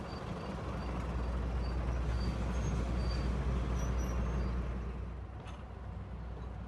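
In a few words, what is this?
diesel locomotive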